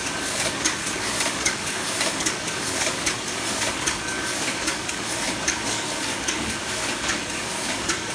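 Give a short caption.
Heidelberg GTO 52 four-colour sheetfed offset press running, its feeder and cylinders clattering in a steady, even rhythm of clicks over a continuous mechanical hum.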